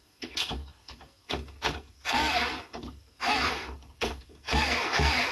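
Plastic and metal housing panels of a Krups Barista EA9010 coffee maker being pressed and fitted into place: a run of clicks and knocks mixed with short scraping bursts, some carrying brief whirs that rise and fall in pitch.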